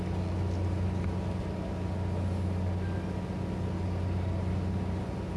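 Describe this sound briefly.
Steady low hum of a moored fishing ship's engine machinery running.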